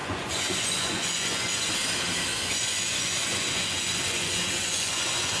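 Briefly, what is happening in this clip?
Double-stack intermodal container train rolling past at a steady pace: a continuous rumble and clatter of well-car wheels on the rails, with thin high-pitched wheel squeal over it.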